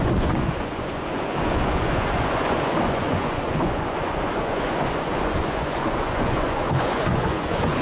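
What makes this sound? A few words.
river rapids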